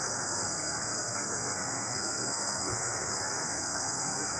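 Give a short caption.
Steady, high-pitched chorus of insects, unbroken and even throughout, over a faint even background hiss.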